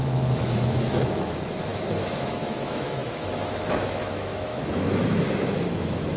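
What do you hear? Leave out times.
Boat engines running over the wash of rough water.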